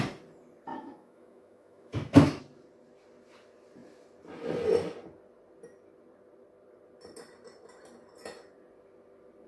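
Kitchen handling sounds: crockery knocked and set down on a stone countertop, with a sharp knock at the start and a louder double knock about two seconds in, a brief rushing swish around five seconds, and light clinks near the end, over a steady low hum.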